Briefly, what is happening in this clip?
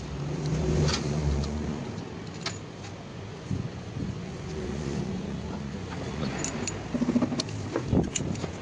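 Light metallic clinks and taps of engine parts being handled (pistons, connecting rods and bearing shells), over a steady low motor rumble.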